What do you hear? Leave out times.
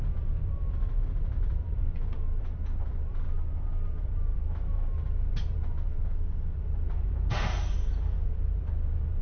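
Bus running in city traffic, heard from inside at the front: a steady low engine and road rumble with frequent rattles and creaks from the body and fittings.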